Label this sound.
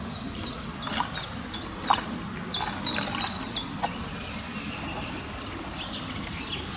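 bird song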